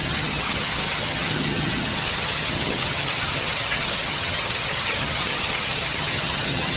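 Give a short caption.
Heavy rain falling steadily on pavement and puddles.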